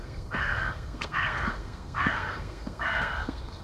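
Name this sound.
crow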